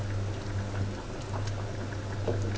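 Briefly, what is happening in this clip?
Tempoyak fish gravy simmering in a stainless-steel saucepan on a gas stove: a steady bubbling under a low hum, with a few light clicks of a spoon stirring the pot.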